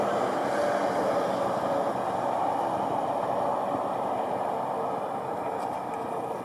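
Distant rumble of an Atlas V rocket's RD-180 first-stage engine, a steady noisy rumble that slowly fades.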